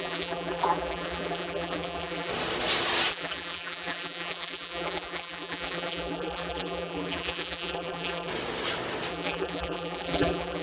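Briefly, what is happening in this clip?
Paintbrush scrubbing paint onto a canvas.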